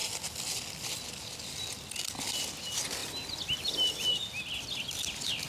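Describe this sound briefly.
Hand pruners snipping salvia stems while deadheading spent flower stalks.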